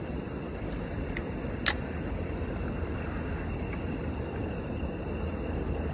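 Steady low rumble of wind on the microphone, with one sharp click about two seconds in from handling a fishing rod and its spinning reel.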